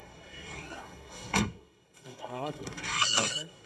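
People talking, with one sharp thump about one and a half seconds in that is the loudest sound.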